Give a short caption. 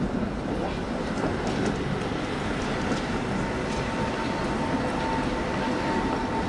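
Steady city street noise with a tram running on street tracks.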